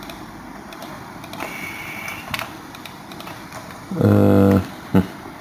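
Sparse, faint clicks of a computer keyboard and mouse. About four seconds in comes a short wordless voiced hum, the loudest sound, followed by one sharp click.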